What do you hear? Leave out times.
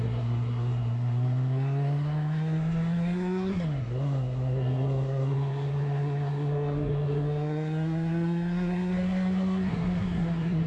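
Suzuki Bandit 650's inline-four engine through an aftermarket Black Widow exhaust, accelerating through the gears.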